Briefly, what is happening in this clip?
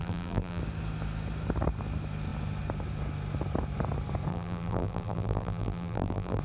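1981 Honda CM400C's air-cooled parallel-twin engine running at a steady cruise, its pitch holding even. Wind rushes over the microphone.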